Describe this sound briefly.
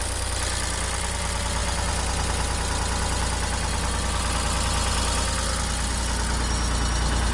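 Unimog 406's diesel engine idling steadily.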